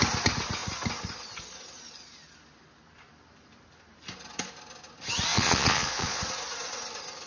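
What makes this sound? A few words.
small engine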